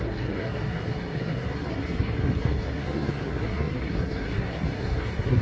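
Freight train of open-top wagons rolling past, a steady low rumble of wheels on rail, briefly louder about two seconds in and again near the end.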